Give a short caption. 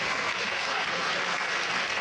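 An audience applauding: dense, steady clapping that stays at one level throughout.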